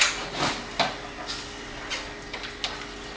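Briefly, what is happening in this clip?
Brief scrapes and rustles from a patient lift and its fabric sling being handled as a person is lowered into a wheelchair.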